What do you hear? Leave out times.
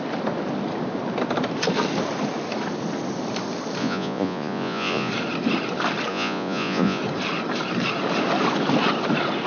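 Choppy sea water sloshing and splashing against a kayak hull as it moves across the bay, with wind buffeting the microphone.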